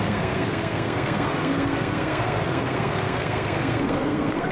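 Small go-kart engine running steadily on an ice karting track.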